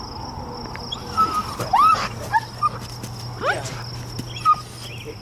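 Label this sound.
dog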